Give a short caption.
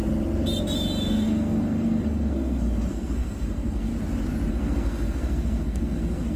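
Steady rumble of a moving road vehicle heard from inside, with tyre noise on a wet road.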